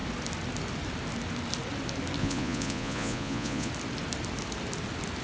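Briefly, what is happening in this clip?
Steady rain falling on wet, puddled pavement: a constant hiss with many sharp drop ticks scattered through it.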